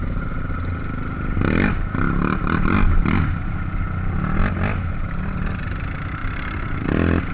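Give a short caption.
ATV (four-wheeler) engine running steadily as it is ridden over rough dirt trail, with several short bursts of sharp clattering knocks along the way.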